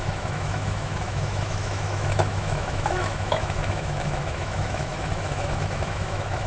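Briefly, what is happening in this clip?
Mutton, onion and tomato gravy frying and simmering in an open aluminium pressure cooker on a gas burner: a steady low sizzle, with a few faint clicks.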